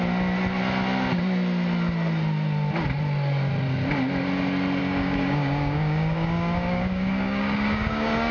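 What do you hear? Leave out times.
Legends race car's Yamaha four-cylinder motorcycle engine heard from inside the cockpit on track, its pitch climbing and falling again and again as the car accelerates and slows through the corners.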